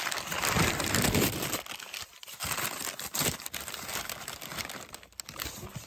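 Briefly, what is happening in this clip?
Crumpled brown kraft packing paper crinkling and rustling as it is pulled out of a cardboard shipping box, in long loud stretches. It ends in a few light handling taps and clicks.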